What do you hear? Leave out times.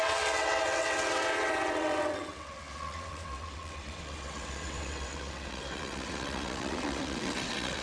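Freight locomotive's multi-chime air horn sounding at a crossing.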